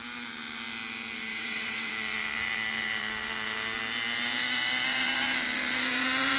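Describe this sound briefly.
Radio-controlled racing boats running laps at full throttle, a buzzing engine note that wavers in pitch.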